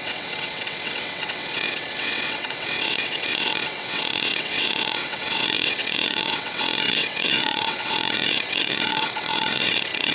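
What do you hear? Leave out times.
Conner CFS425A 425 MB hard drive seeking under the hdmotion test: its heads move back and forth in a rapid, rhythmic chatter of seeks over the steady hum of the spinning platter.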